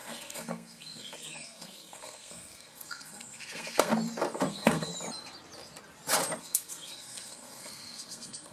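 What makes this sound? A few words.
fuel tank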